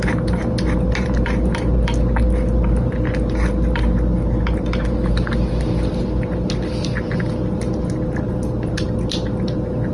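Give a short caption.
A cat chewing and lapping food from a shallow wooden dish.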